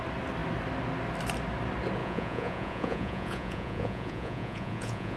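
Someone picking salad out of a plastic container and biting into a raw cucumber slice: a few short, crisp clicks, the loudest about one and a half seconds in, over a steady low background hum.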